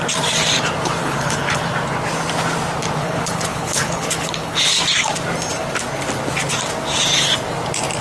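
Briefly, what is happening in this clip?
A dog panting and snapping in short hissy bursts, with a few sharp clicks, over a steady low hum.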